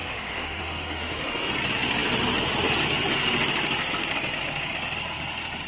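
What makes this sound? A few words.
tractor engine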